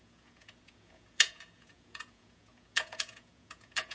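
Sharp metallic clicks and taps, five or so at uneven gaps, the loudest about one and a half seconds in: replacement cage nuts being worked into the square holes of the Marshall JCM800 amplifier's metal chassis.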